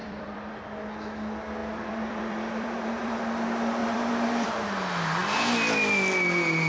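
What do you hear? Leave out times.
Racing car engine accelerating hard through several gears, the revs climbing and dropping back at each upshift.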